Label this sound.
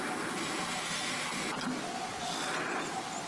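animal calls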